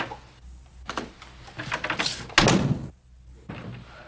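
A wooden door opened and shut: a few lighter clicks and knocks, then the loudest knock about two and a half seconds in as it closes.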